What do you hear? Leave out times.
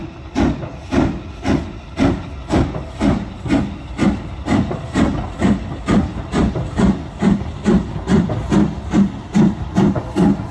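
Steam locomotive No. 32424, an LB&SCR H2 Atlantic 'Beachy Head', starting a train from standstill: after a short whistle.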